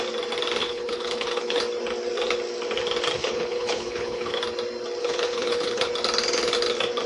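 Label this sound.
hand mixer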